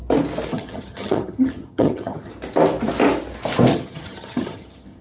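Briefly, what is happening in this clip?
Cosmetic jars and their packaging being handled: rustling and a series of irregular knocks and clicks, as one face-mask jar is put away and the next is taken out of the box.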